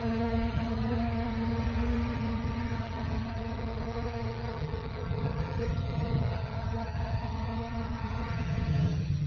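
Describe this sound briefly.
DJI Phantom 4 quadcopter carrying a spot-spray boom, its propellers giving a steady hum whose pitch wavers slightly as it flies.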